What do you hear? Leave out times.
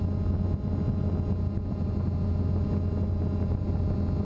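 Drone motors and propellers running steadily, a hum with a whine of many steady tones above it.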